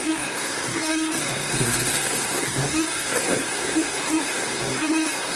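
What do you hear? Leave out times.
Electric hand mixer whipping egg whites into French meringue in a stainless steel bowl, the meringue starting to stiffen.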